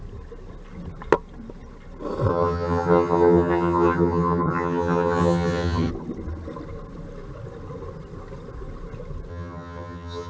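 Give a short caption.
Muffled water noise picked up by a submerged camera.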